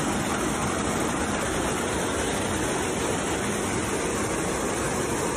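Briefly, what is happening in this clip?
River water pouring over and between boulders in small cascades: a steady, loud rush of white water close to the microphone.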